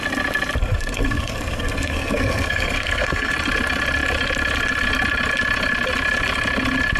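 Towing boat's engine and propeller heard underwater: a steady whine made of several steady tones over a low rush of water, with a few faint clicks.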